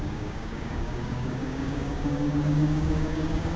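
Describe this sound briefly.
The electric traction motor of a 2016 Nova Bus LFSe, a TM4 motor, whining as the bus accelerates, heard from inside the bus. Several tones rise steadily in pitch and grow louder over steady road noise.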